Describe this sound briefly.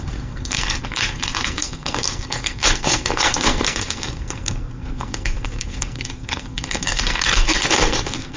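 Plastic trading-card pack wrappers being crinkled and torn open by hand, with cards handled between them.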